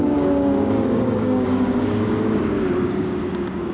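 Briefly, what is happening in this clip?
Porsche 911 GT3 RS flat-six with a straight-piped iPE exhaust, first rumbling at low revs with small swells of throttle.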